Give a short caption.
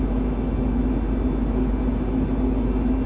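Steady drone of a moored ferry's machinery, a low even hum with a strong steady tone that does not change.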